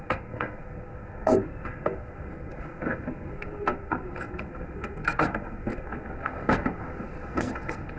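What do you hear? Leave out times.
Plastic clicks, knocks and rattles from the body and scanner unit of an Epson M2140 printer being handled and opened, irregular.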